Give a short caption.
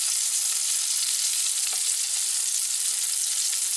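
Fluke fillets frying in butter in a cast-iron skillet, a steady sizzle with small crackles.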